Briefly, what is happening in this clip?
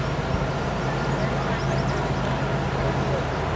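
Outdoor ambience with a steady low engine-like hum and birds chirping faintly.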